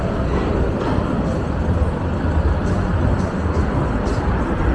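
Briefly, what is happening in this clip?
City street traffic: a steady low rumble of vehicles on the road.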